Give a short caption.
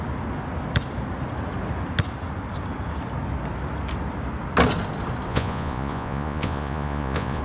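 A basketball bouncing on an outdoor hard court.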